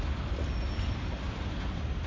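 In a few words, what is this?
freight train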